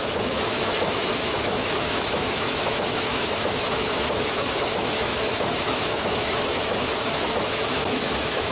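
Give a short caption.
SS Shieldhall's 800 hp triple-expansion reciprocating steam engine running steadily at speed: a continuous steam hiss over a fast, even clatter from its moving rods and valve gear.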